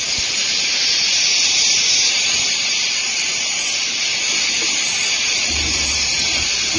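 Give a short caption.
Mini Smith oxygen-LPG torch flame hissing steadily as it melts scrap silver in a crucible, with the regulator pressure turned up high.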